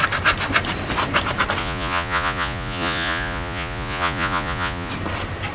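Metal ball-tipped stylus rubbing small circles into a paper flower on a foam mat, shaping and cupping the petals: a faint run of quick scratchy strokes, several a second, with a short pause about halfway.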